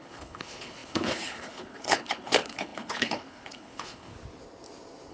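Bench handling noise: a brush of cloth close to the microphone, then a quick run of sharp plastic clicks and knocks as test leads and connectors are handled and unplugged.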